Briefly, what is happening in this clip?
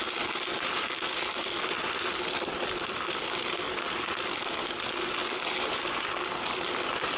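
Trek 4500 mountain bike's tyres crunching steadily over a gravel trail, a dense crackle of small stones.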